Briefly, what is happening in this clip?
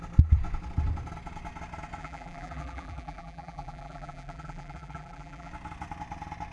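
Snowmobile's Rotax 583 two-stroke twin engine running steadily while the sled is stuck in deep snow.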